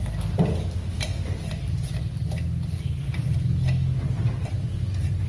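Light, irregular clicks and taps of a wooden spatula against a glass chopper bowl as ground spice paste is scraped out into a wok, over a steady low hum.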